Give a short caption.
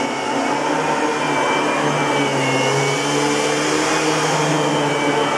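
Kenmore Progressive canister vacuum running on carpet: the Panasonic blower motor in the canister with the Ametek-motored power nozzle's brush roll turning.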